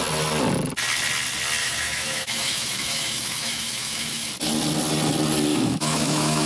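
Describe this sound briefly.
Cordless drill/driver spinning the fender liner screws back in.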